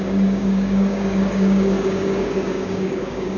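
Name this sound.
vehicle engine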